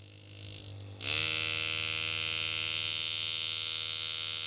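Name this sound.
engraver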